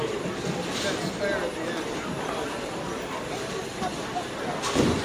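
Bowling alley din: a steady rumble of balls rolling down the lanes, with background chatter. A brief louder noise comes about four and a half seconds in.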